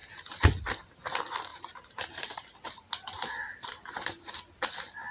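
Sheets of paper being handled and shifted over an open textbook: irregular rustling and crinkling, with one soft knock about two-thirds of a second in.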